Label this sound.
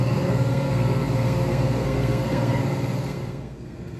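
hum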